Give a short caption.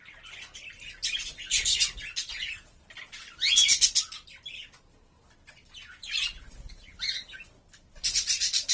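Budgerigars and a cockatiel in an aviary chattering and squawking in short, harsh bursts, with wings fluttering as the budgies fly about.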